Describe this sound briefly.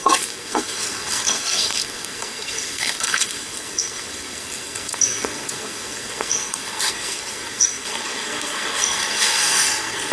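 A cleaver chops lemongrass on a wooden board.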